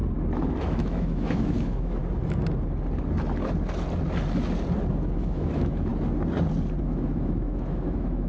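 Boat engine running at a steady low hum, with wind blowing on the microphone and the sea washing around the hull.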